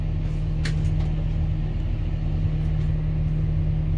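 Excavator's diesel engine and hydraulics running steadily with a constant low hum; near the end the hum stops and a deeper, louder rumble takes over.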